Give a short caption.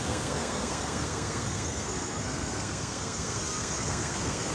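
Waterfall pouring into a deep plunge pool: a steady, unbroken rush of falling water.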